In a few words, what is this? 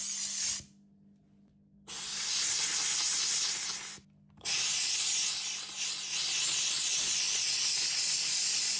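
steam cleaner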